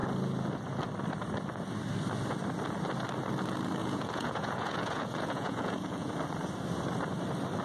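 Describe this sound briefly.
A convoy of motorcycles and a trike riding at road speed, their engines running steadily with slow rises and falls in pitch, mixed with road and wind noise on the microphone.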